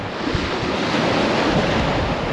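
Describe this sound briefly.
Waves breaking on a beach.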